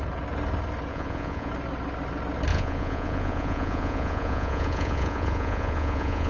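Massey Ferguson 7250 DI tractor's three-cylinder diesel engine running steadily while the tractor is stuck in mud. A single sharp knock comes about two and a half seconds in, after which the low engine note gets louder.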